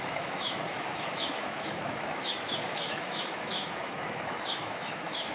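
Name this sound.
bird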